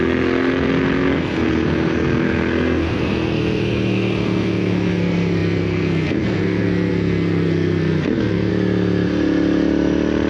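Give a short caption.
Royal Enfield Interceptor 650's parallel-twin engine running through Lextek slip-on exhausts under way. The engine note climbs under acceleration and drops at each gear change, again and again.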